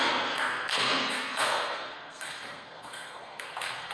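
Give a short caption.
Table tennis ball clicking sharply off paddles and the table in fast rallies, each hit with a short ring.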